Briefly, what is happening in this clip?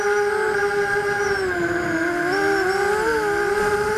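Vortex FPV racing quadcopter's electric motors and propellers whining, heard from the quad's onboard camera.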